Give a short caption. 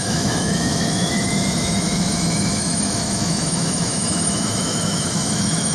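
Lockheed EC-130H Compass Call's Allison T56 turboprop engines and propellers running.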